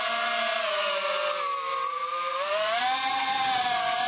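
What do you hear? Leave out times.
Quadcopter drone's electric motors and propellers whining in flight over a steady hiss, the pitch rising and falling as the throttle changes.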